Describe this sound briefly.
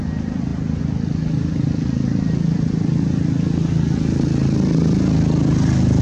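An engine running steadily with a low hum.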